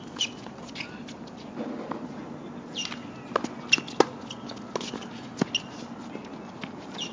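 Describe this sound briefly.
Tennis balls struck by rackets and bouncing on a hard court during doubles points: a string of sharp pops spaced irregularly.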